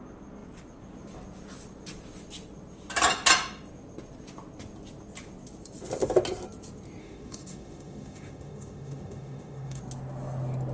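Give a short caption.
Stainless steel KitchenAid mixer bowl clinking and knocking against another bowl as cookie dough is tipped and scraped out by hand, in scattered light clicks with a few louder clatters.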